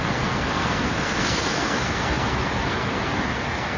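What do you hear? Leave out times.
An N700-series Tokaido Shinkansen train passing through a station without stopping, held to a reduced speed of about 200 km/h.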